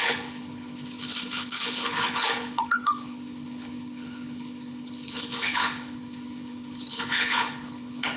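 Kitchen knife chopping a pile of fresh coriander in short bursts of quick strokes, with a sharp metallic clink about two and a half seconds in.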